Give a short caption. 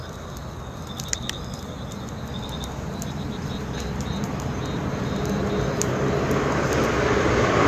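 A ring of fire burning on the ground, giving off scattered sharp crackles and pops, with crickets chirping steadily behind.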